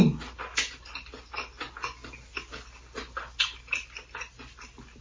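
A person chewing a mouthful of food close to the microphone, with many small wet mouth clicks and smacks. It opens with a short hum that falls in pitch.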